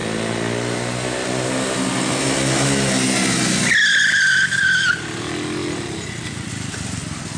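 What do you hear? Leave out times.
Mini motorcycle engines running and revving, their pitch rising and falling as the bikes ride off.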